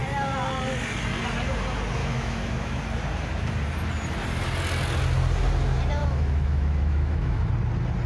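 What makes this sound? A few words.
vehicle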